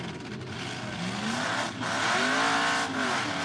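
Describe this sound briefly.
Off-road 4x4 truck's engine revving hard while churning through a mud bog pit. Its pitch climbs and falls again and again as the throttle is worked and the wheels spin in the mud.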